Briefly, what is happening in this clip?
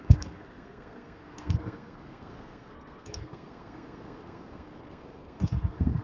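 Sparse, irregular clicks of a computer mouse and keyboard being worked, some coming in quick pairs.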